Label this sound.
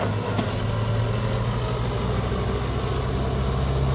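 diesel engine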